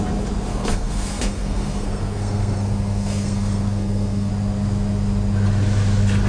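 Steady low electrical machinery hum, with a few short clicks about half a second in and again midway; the hum grows a little louder near the end.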